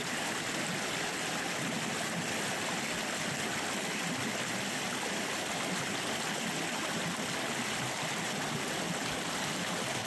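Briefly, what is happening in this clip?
Shallow rocky creek running: a steady rush of water over stones.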